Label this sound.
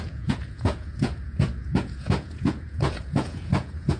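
knocking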